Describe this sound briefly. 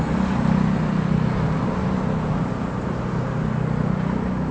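Low engine rumble with a steady hum, as a vehicle passes.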